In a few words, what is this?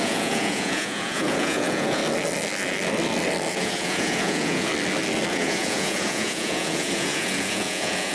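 motorcycle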